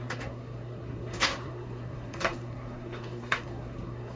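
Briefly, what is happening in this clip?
Clothes dryer running with a steady low hum as the laundry tumbles.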